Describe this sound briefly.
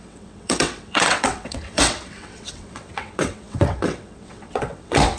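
A few clicks and knocks as the motor head is set onto a small electric food chopper's bowl.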